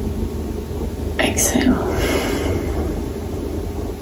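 One faint, breathy exhalation, part of a slow, controlled belly-breathing exercise. It starts about one and a half seconds in and fades away over about a second, against near silence.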